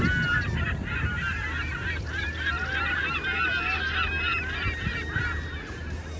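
Many birds calling at once: a dense, overlapping chorus of short, high calls that thins out and stops about five and a half seconds in, over a steady low city rumble.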